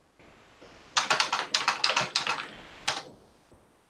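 Typing on a computer keyboard: a quick run of about a dozen keystrokes that starts about a second in and stops about two seconds later.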